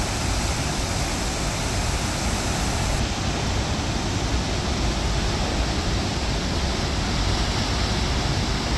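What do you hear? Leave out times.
Muddy floodwater released through an open dam spillway gate, rushing and churning below it in a loud, steady wash of water noise.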